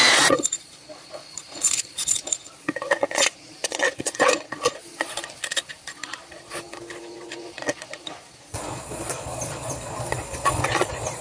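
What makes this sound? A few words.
power drill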